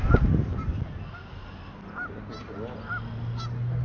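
Geese honking in short calls several times across the water, with small birds chirping high above. A brief low rumble, like wind on the microphone, comes about half a second in.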